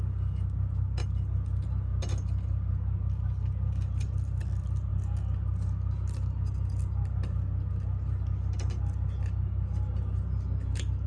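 Steady low rumble with scattered light clinks of tableware and glass.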